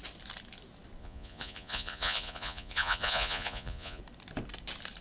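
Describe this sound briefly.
Trading-card pack wrappers being torn open and crinkled by hand, in irregular bursts of rustling with a few sharper tears.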